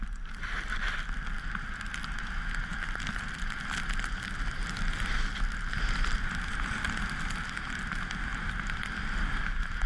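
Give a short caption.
Steady rush of wind over a moving action camera's microphone during a descent of a snowy slope, with the hiss and scrape of sliding over snow and scattered sharp clicks.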